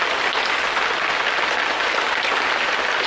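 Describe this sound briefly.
Steady rain-like patter: an even hiss dotted with many small crackles.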